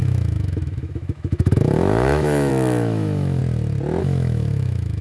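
Yamaha MT-15 V2's 155 cc single-cylinder engine revved through an aftermarket exhaust with its valvetronic cutout valve fully open, quite loud. A short blip at the start, one big rev that rises and falls about one and a half to two and a half seconds in, and a smaller blip near the end, dropping back to a pulsing idle in between.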